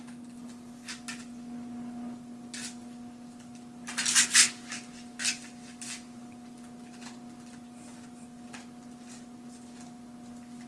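Dog gnawing a rawhide bone: scattered faint crunches and clicks of teeth on the rawhide, with a louder cluster of crunches about three and a half to four and a half seconds in. A steady low hum runs underneath.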